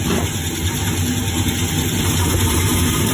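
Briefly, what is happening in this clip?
Swing-type band saw dowel bar cutting machine running.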